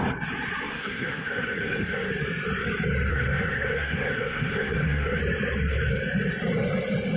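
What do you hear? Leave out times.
LG MC-767W microwave oven running, with a steady fan-like hiss and a low hum.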